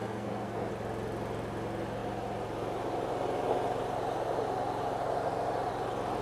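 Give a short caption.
Motor-driven stone spice grinder running steadily while grinding shallots and garlic.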